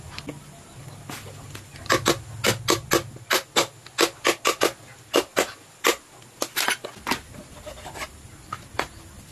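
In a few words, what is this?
hand tool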